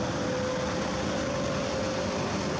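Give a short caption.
An Intercity train behind a PKP EP09 electric locomotive rolls past close by: a loud, steady rush of wheels and coaches.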